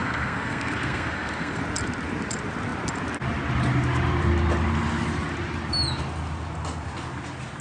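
Steady background traffic noise with a motor vehicle's engine rumbling, loudest around the middle and then easing off, with a few faint high chirps.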